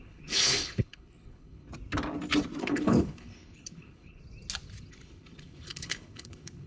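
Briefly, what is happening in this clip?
Hands handling a plastic recovery board and metal mounting hardware on a truck tailgate: scattered clicks, knocks and brief scrapes.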